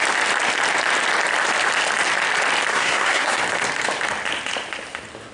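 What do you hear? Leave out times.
Audience applauding.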